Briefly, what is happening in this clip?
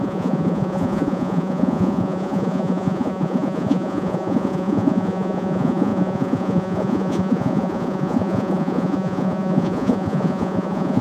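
Steady engine and road noise of a car being driven, heard from inside the cabin.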